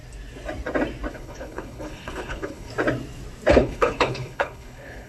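Irregular light clicks and rattles from a milling machine table being moved by its hand crank, as the table is set off the centre line, with a louder run of clicks about three and a half seconds in.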